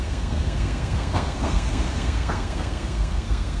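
Hankai Tramway streetcar running along its track, heard from inside the car: a steady low rumble of motors and wheels, with a few short knocks from the wheels passing over rail joints.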